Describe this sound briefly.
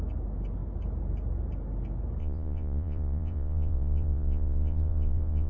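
Low rumble of a car heard from inside its cabin.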